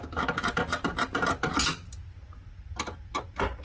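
Cable plugs and wiring clicking and rattling as they are worked loose from a PC motherboard inside a stamped sheet-metal case: a busy run of small clicks for about two seconds, then a few single clicks.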